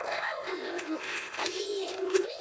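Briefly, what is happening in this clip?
A high-pitched voice imitating car engines, a 'brum' hum that glides up and down in pitch without words, with a few light clicks of plastic toy cars on a wooden floor.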